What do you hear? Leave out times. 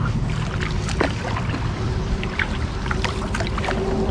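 Canoe being paddled on calm water: paddle strokes, splashes and drips with scattered light knocks, over a steady low rush of wind on the microphone.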